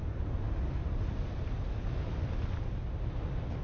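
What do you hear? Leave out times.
Large surf breaking and washing, mixed with wind rushing over the microphone.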